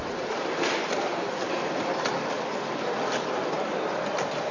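G scale model train wagons rolling along the track, their wheels clicking at irregular intervals over the rail joints, over the steady background noise of the exhibition hall.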